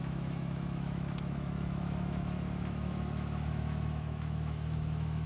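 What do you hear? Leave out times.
Engine of a Bajaj Maxima Z three-wheeler running steadily while under way, with road noise.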